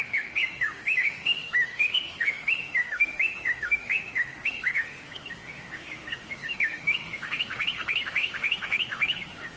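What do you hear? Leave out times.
Trucuk (yellow-vented bulbul) singing: quick, bubbly phrases of repeated chattering notes.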